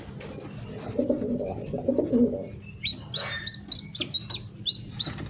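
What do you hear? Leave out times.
Pigeons cooing in a loft, with runs of short high peeps from newly hatched chicks and a steady high-pitched whine in the background.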